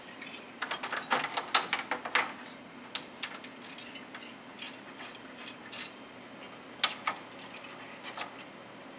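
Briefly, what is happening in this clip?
Scattered sharp clicks and light knocks of a circuit board and its mounting hardware being handled in an Andover Controls AC256M controller panel.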